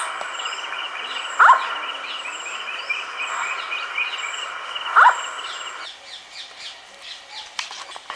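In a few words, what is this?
owl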